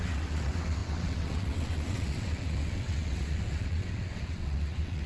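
Freight cars of a CSX manifest train rolling past close by: a steady, loud rumble of steel wheels on the rails, with wind buffeting the microphone.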